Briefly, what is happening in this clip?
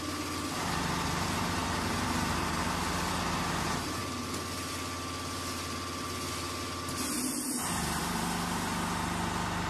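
Richpeace four-head CNC sewing machine running as it stitches quilting through fibre-filled jacket panels.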